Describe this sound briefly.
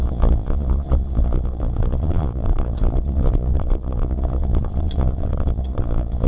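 Wind buffeting the microphone of a bike-mounted action camera, with tyres hissing on a wet road and frequent small knocks and rattles from the bike over the tarmac. A faint steady high whine runs underneath.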